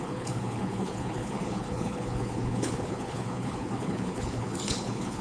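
Eating by hand: soft chewing and mouth sounds with a few faint clicks, over a steady low hum.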